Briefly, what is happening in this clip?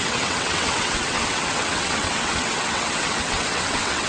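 Small woodland stream running high after a rain storm, its water rushing and splashing down rock-ledge cascades in a steady, even rush.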